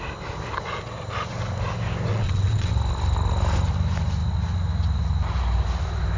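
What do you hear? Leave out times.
Golden retriever sniffing and snuffling through tall grass.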